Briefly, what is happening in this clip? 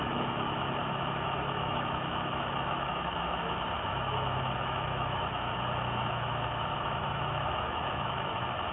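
A steady low engine-like hum under a constant hiss, its pitch shifting slowly.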